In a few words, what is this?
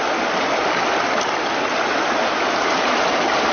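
river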